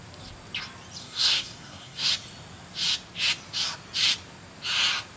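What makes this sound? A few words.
bowerbird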